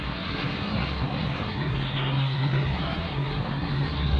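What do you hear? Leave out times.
Street traffic noise from passing cars.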